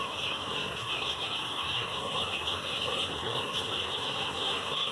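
A flock of eight-day-old Cobb 500 broiler chicks peeping continuously, many high peeps overlapping into a steady chorus.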